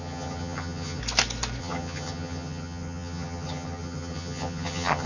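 Paper pages of a softcover book being handled and flipped: short crisp rustles and page flicks, strongest about a second in and again near the end, over a steady low hum.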